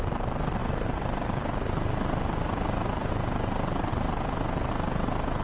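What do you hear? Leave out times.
A steady, even low rumble of background noise with no distinct events.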